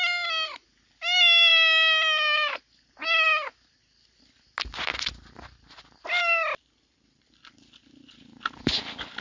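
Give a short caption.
Kitten meowing over and over, about a dozen short rising-and-falling calls with pauses between, and a few sharp knocks in between.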